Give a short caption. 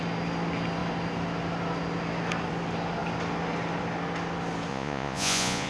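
New York City Subway A train standing in the station, its equipment giving a steady hum.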